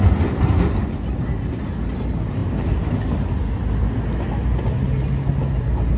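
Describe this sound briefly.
Passenger coaches of a narrow-gauge heritage train rolling along the track, with wheels clacking over the rails.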